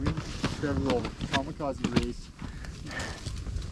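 Skiers' voices calling out in a few short shouts, from about a second in to just past the middle, with scattered clicks and scuffs of skis and poles in snow.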